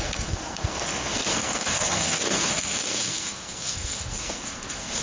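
Dry grass and stalks crackling and rustling as pointer dogs and a person on foot push through tall dry cover, with a louder swish about two seconds in.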